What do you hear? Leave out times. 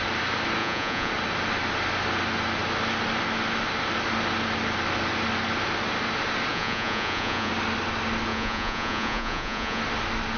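Steady running hum and rumble of a vehicle, with several constant drone tones over an even noise and no change in level.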